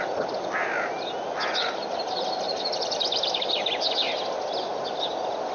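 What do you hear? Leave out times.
Small birds chirping and singing in short, high calls throughout.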